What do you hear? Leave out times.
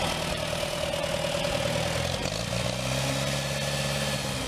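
1956 Farmall 200 tractor's four-cylinder gasoline engine running steadily.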